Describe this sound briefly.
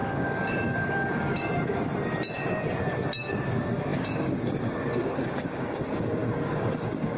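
Europa-Park Panoramabahn park train running along its track, heard from an open carriage: a steady rumble of wheels and running gear.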